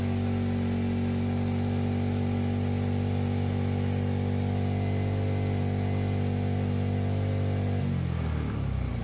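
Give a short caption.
Trailmaster Challenger 300 go-kart engine running fast and steady on its newly fitted, not yet adjusted replacement carburetor, staying running instead of dying.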